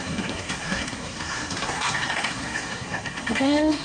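Hand-cranked pasta machine's steel rollers turning as a sheet of pasta dough is fed through: a low, even mechanical running with faint ticks and a sharp click about two seconds in. A short voice sound comes near the end.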